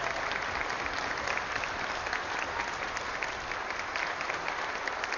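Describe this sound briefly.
Theatre audience applauding steadily after a concert piece.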